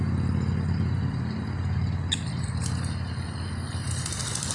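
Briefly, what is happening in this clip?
Steady low rumble and hiss of open-air pond ambience, with the splashing of a spraying fountain and a few short, high bird calls.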